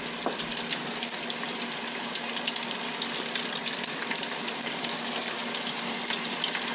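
Breaded catfish nuggets frying in the hot oil of an electric deep fryer: a steady sizzling hiss full of fine crackles.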